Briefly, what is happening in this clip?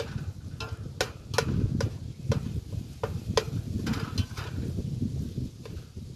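Metal spatula scraping and clinking against a stainless steel pot, breaking ground meat into small chunks as it browns.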